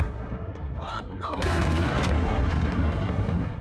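A huge explosion recorded on a phone: a sharp bang just after the start, then from about a second and a half in a loud, long, rumbling blast that slowly dies away near the end.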